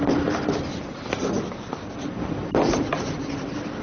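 Marker pen writing on a flip-chart pad in a series of short scratchy strokes, with one sharp click a little after halfway.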